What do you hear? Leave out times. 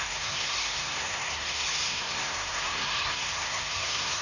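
Gas soldering torch burning with a steady rushing hiss as its flame plays over a large copper pipe fitting, heating the joint before solder is applied.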